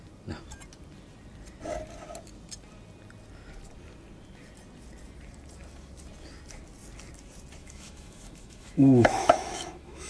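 Chef's knife slicing down through a skewered, charcoal-grilled wagyu picanha on a wooden board: quiet rasping and rubbing strokes of the blade through the charred crust and meat. Near the end a short, louder voiced exclamation.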